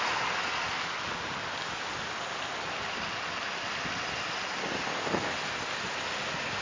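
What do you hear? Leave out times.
Steady rushing road noise from a moving bicycle on a city street: air rushing past the microphone, tyres on the pavement and nearby traffic.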